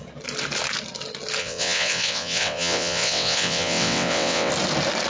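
Thin clear plastic wrap crinkling and crackling in irregular bursts as it is peeled off an electric toothbrush handle. Near the end the crackling gives way to a steady background noise that slowly builds.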